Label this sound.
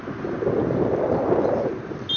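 wind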